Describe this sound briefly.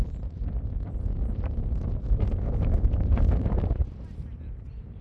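Wind buffeting the microphone.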